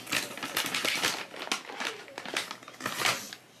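Rapid crinkling and clicking of a dog-treat package being rummaged for another treat. The rustle runs for about three seconds and dies away near the end.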